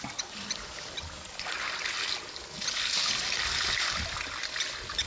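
Water sloshing and splashing as an African elephant bull wades in a shallow mud wallow and swings its trunk through the water, with a louder splash about three seconds in.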